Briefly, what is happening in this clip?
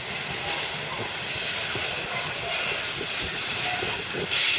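Loaded coal hopper wagons rolling past on a curve, wheels clicking over the rail joints under a steady rumble.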